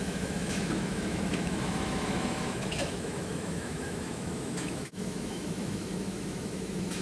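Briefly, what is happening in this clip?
Steady din of many sewing machines running together on a garment factory floor, with scattered light clicks.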